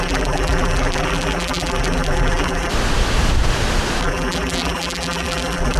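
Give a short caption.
Wind: a steady rushing hiss with uneven low rumbling gusts.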